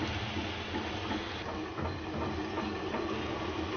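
Low steady hiss with faint crackles from a covered pot of chicken and potato curry cooking on a gas burner.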